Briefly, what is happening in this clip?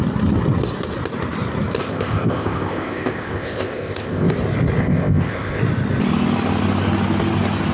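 Steady road traffic running past.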